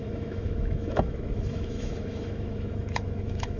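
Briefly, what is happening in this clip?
Electric trolling motor humming steadily with a constant whine. A few sharp clicks sound over it.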